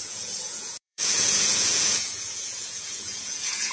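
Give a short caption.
Spatula scraping and clattering against a steel pot while diced vegetables are stirred, over a steady hiss.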